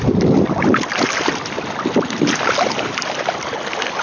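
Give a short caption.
Water sloshing and splashing on the lake surface, with scattered small splashes and wind noise on the microphone.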